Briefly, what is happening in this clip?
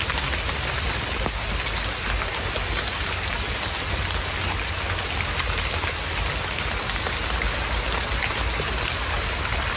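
Steady rain falling, with many separate drop hits ticking through it and a low rumble underneath.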